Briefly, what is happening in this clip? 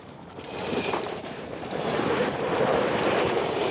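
Electric quad accelerating hard across loose dirt, its rear tyres spinning and spraying dirt.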